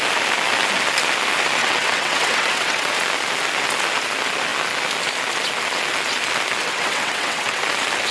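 Steady rain falling on wet ground and roofs: an even hiss with scattered drop ticks, cutting off suddenly at the very end.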